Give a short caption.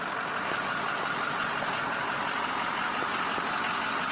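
Ford 6.0 L Power Stroke V8 turbodiesel idling steadily with the hood open.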